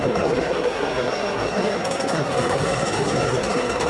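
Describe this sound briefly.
Freight train with two diesel locomotives, an EMD SD70M-2 and a GE C40-8M, passing slowly at close range, with a steady rumble of wheels on rail and a continuous high wheel squeal.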